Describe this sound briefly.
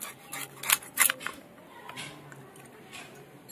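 Small hilsa being scaled and cut on a boti blade.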